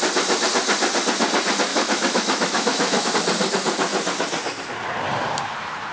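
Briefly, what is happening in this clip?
The BR Standard Class 7 Pacific steam locomotive 70000 Britannia working hard, its exhaust beats coming fast and even.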